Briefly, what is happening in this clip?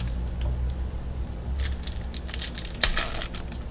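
Foil trading-card pack wrappers being torn open and crumpled, with stacks of cards handled and squared on the table, in scattered short crackles over a low steady hum.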